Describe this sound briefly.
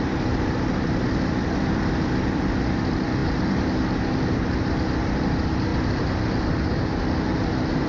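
BMW R1250GS Adventure's boxer-twin engine running steadily at cruising speed, heard from a camera mounted on the front of the motorcycle, under an even rush of wind and road noise.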